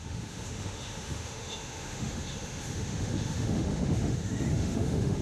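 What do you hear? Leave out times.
International IC CE school bus driving up and stopping close by, its engine running throughout.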